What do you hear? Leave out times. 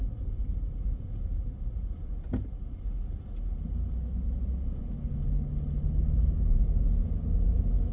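Low rumble of a car's engine and tyres on the road, heard from inside the moving car's cabin.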